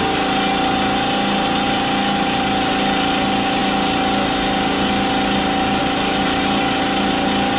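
Old electric air compressor starting up and running steadily with a constant hum, its motor powered by about 103 volts of 60 Hz from a car-audio amplifier used as an inverter.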